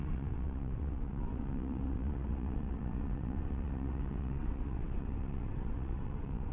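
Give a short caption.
Steady wind and road rush heard from a microphone inside a closed motorcycle helmet, with the Yamaha XSR155's small single-cylinder engine running low underneath while riding in traffic.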